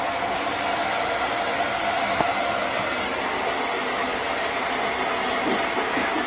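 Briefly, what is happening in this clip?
A steady whooshing hum from a running motor and fan, with a faint high whine held level.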